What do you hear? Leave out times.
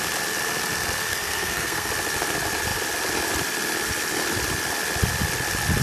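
Makita JR3050T corded reciprocating saw cutting steadily through a 150x200 mm timber beam with a Bosch S 1542 K wood blade, fed under a 5 kg hanging load. The motor holds a steady high whine over the rasp of the blade, with no let-up.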